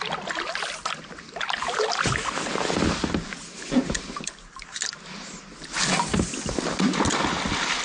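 Water sloshing and dripping around a kayak, with scattered small splashes and knocks of the paddle and hull at irregular intervals.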